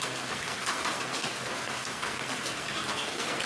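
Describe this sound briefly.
Steel pot of onions, green chillies and curry leaves at a rolling boil: a steady crackling bubble with frequent sharp clicks and pops, as boiled cassava pieces are added.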